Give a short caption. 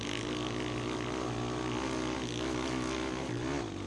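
Crossfire 250 quad bike's engine running under way on a dirt track, the engine note rising and falling with the throttle and dipping briefly a few times, with a steady hiss of wind and track noise over it.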